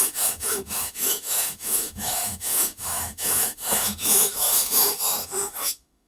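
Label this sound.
knife sharpener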